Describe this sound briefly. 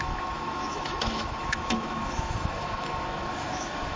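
Motor-driven screw-press cow-dung dewatering machine running steadily, a constant hum with a steady whine, as pressed dung solids are pushed out of its discharge end.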